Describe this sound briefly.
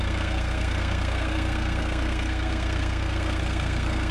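New Holland 3630 TX Plus tractor's three-cylinder diesel engine running steadily under load as it pulls an 18-disc harrow through tilled soil.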